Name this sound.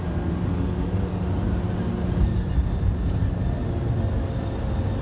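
engine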